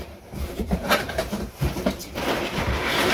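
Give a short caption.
Cardboard shipping carton being opened, its flaps knocking and scraping.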